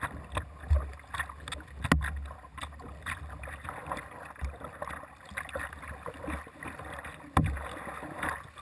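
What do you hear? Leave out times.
Double-bladed kayak paddle strokes splashing through pool water, heard close up from the kayak's bow, with sharp knocks and splashes now and then.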